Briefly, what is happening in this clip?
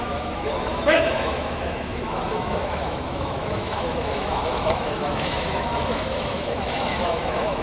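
Longswords clashing in a fencing exchange.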